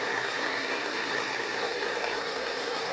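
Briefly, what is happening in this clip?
DeWalt cordless impact driver hammering steadily under full load as it drives an 8-inch TimberLok structural screw into dense wood.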